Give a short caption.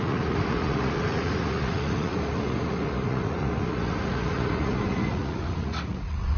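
Heavy diesel dump truck engine running steadily.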